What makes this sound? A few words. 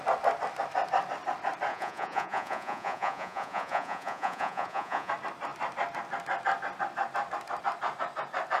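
model locomotive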